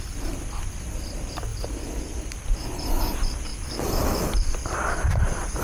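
Night insects such as crickets chirping steadily, one in a quick pulsing rhythm. Rustling builds from about three and a half seconds in, with a dull thump about five seconds in.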